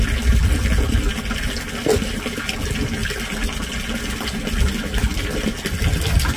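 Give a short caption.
Water running or splashing.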